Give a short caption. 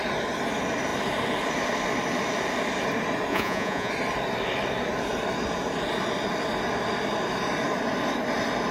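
Handheld gas torch flame burning steadily as it heats a crucible of sterling silver scrap to melt it.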